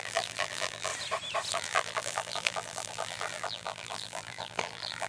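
A large Pakistani bully kutta panting rapidly and steadily through an open mouth, in hot weather.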